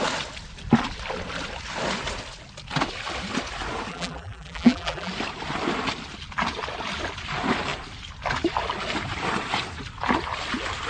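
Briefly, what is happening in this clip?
Plastic bucket bailing water out of a shallow muddy pond.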